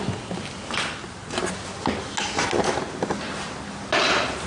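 Footsteps on a broken wooden parquet floor: a few sharp clicks and knocks from loose parquet blocks underfoot, and a louder scuff about four seconds in.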